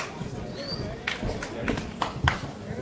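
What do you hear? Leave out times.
Indistinct voices of a fight crowd and corners, broken by several sharp thuds and slaps from two MMA fighters striking and scrambling in the cage.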